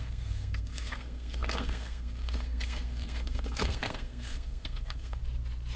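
Plastic photocard sleeves and binder pocket pages crinkling and rustling as cards are handled and slid into place, a string of short scattered rustles and soft taps over a low steady hum.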